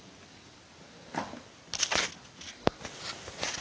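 Handling noises from the opened audio amplifier being worked on: scattered clicks and rustling that begin about a second in, with one sharp click near the middle.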